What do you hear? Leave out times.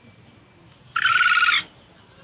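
Civet calls played as a hunting lure.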